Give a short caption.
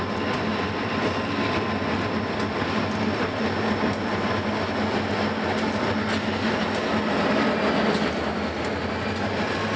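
Freight train led by diesel locomotives crossing a steel girder bridge: a steady rumble of engines and wheels.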